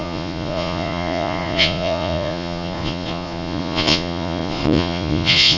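Scattered clicks and knocks of a stapler's metal and plastic parts being handled and pressed back together; the loudest knock comes about five seconds in, followed by a quick cluster of clicks.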